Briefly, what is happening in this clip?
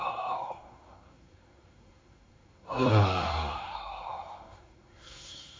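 A man breathing deeply and letting out three loud voiced sighs, each falling in pitch.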